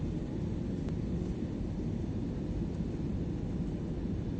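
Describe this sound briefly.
Steady low rumble inside a jet airliner's cabin during descent: engine and airflow noise heard from a window seat.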